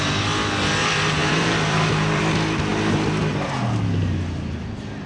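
Mercedes-Benz G63 AMG 6x6's twin-turbo V8 pulling hard as the truck churns through soft sand, with a hiss of spraying sand over the engine note. About three and a half seconds in, the engine note drops and fades as it eases off and moves away.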